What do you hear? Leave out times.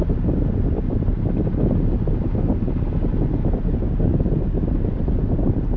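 Steady low rumble of wind buffeting the microphone and road noise from a moving car, unbroken by any distinct event.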